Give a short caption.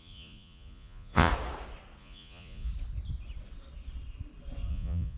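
Sharp clanks and knocks with a short metallic ring, about seven of them at irregular intervals, over a low steady rumble.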